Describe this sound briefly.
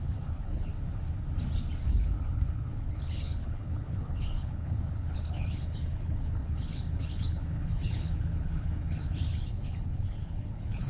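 Birds chirping rapidly and continuously, high-pitched, over the steady low rumble of a diesel locomotive moving a coach slowly along the track.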